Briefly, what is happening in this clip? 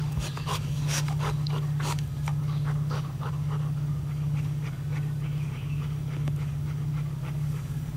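Labrador retriever mouthing and chewing a plush toy: a busy run of wet smacks and teeth clicks, with the dog panting, over a steady low hum.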